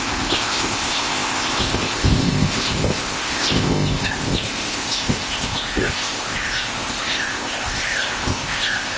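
Eurasian coot chicks peeping: short, high calls repeated over and over. A louder low rumbling noise swells in the middle.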